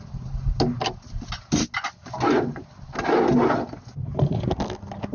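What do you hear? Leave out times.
Metal clinks and clunks of lathe tooling being handled and set up.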